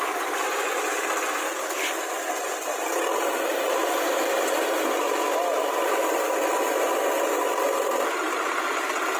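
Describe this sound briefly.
Diesel engines of a Swaraj tractor and a JCB 3DX backhoe loader running.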